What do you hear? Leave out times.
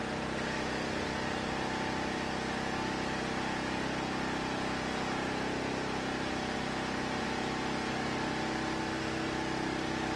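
An engine running steadily at idle.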